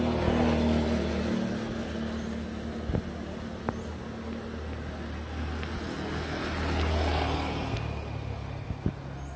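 Motor vehicle engines passing by twice, each swelling up and fading away, with a few faint clicks in between.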